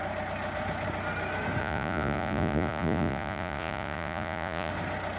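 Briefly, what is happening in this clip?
Diesel engine of a Kobelco SK03 excavator running steadily.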